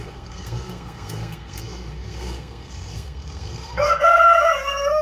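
A rooster crowing once, starting about three and a half seconds in: one long, loud call that drops in pitch at the end.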